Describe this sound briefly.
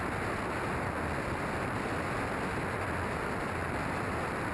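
Steady, loud rushing noise of air streaming past a GoPro camera carried aboard a radio-controlled aircraft in flight, with no distinct tones or breaks.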